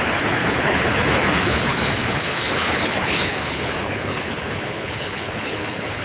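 CSX autorack freight cars rolling past close by: a steady, loud rumble and rattle of wheels on the rails. A high-pitched wheel squeal rises over it for a couple of seconds in the first half.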